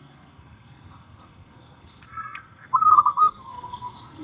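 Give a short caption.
Zebra dove (perkutut) cooing.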